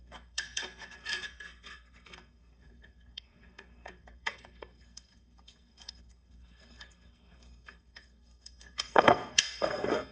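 Small metallic clicks and rattles of a spanner and parts working at the sump drain of a 1955 AJS Model 18S 500cc single. About nine seconds in, a brief louder burst of handling noise at the plastic drain pan as the engine oil starts running into it.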